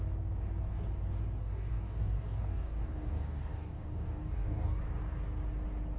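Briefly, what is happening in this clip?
Cab interior of a Volvo B7TL double-decker bus under way.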